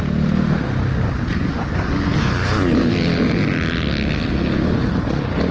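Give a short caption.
Motocross dirt bike engine revving hard and falling back over and over as it is ridden around the track and shifted through the gears.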